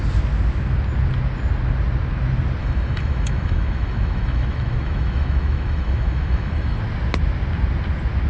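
Steady low background rumble with a few faint clicks, and one sharp click about seven seconds in.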